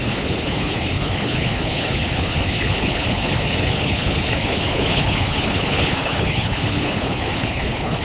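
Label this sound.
ocean waves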